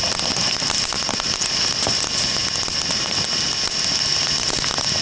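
Campfire of split black locust crackling, with irregular sharp pops and snaps over a low steady hiss of the burning wood.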